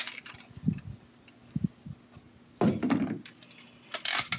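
Handling noise from fishing line being wrapped and pulled tight onto a wooden stick by hand: three short rustling scrapes with a few soft knocks between them.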